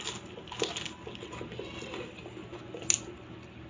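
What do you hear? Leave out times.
Irregular sharp clicks and crinkly rustling.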